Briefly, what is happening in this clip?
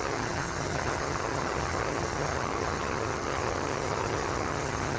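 Wind buffeting the phone's microphone in uneven low gusts, over a steady rushing hiss of rain.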